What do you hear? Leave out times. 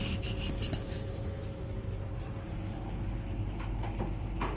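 Dielectric coolant boiling in a two-phase immersion cooling tank around overclocked Whatsminer M30S++ bitcoin miners, with a steady low hum.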